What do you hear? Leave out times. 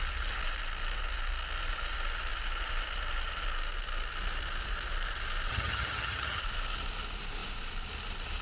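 Steady rushing roar of wind buffeting a helmet-mounted camera, with the wheels of an unpowered speed trike rolling fast on asphalt on a downhill run.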